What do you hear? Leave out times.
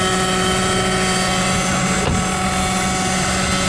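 Radio-controlled model helicopter's glow-fuel engine and rotors running steadily in flight, the pitch shifting a little as it manoeuvres.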